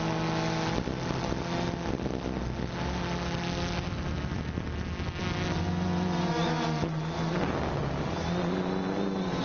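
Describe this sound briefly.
Motor and propeller of a small radio-controlled aircraft, heard from its onboard camera.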